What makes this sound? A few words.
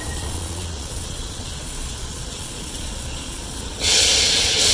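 train air brakes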